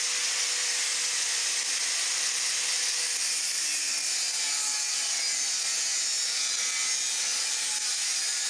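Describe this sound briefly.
Angle grinder with a cutting disc cutting through 10 mm thick stainless steel plate: a loud, steady grinding that starts suddenly, with a thin high whine running through it.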